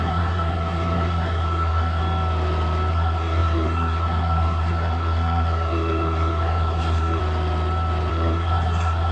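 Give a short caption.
Oliver 77 tractor's six-cylinder engine running steadily under load while pulling a plow.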